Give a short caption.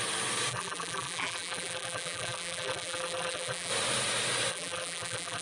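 Seawater boiling hard in a steel pot over a gas burner: a steady hissing sizzle as the last shallow layer of water boils down and salt crystallises.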